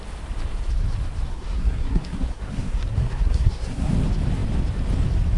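Wind buffeting the microphone: a loud, gusty low rumble that swells about three and a half seconds in.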